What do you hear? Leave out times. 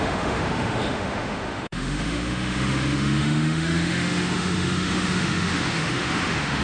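Steady road noise from inside a moving vehicle.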